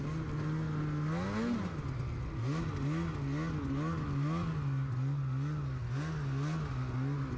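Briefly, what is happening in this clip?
Snowmobile engine running under the rider's throttle on a snowy trail, its pitch wavering up and down as speed changes.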